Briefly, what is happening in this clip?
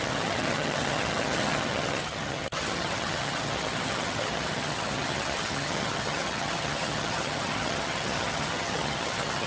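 Steep white-water cascades of the Maskinongé River at Chutes Ste-Ursule, rushing loudly and evenly.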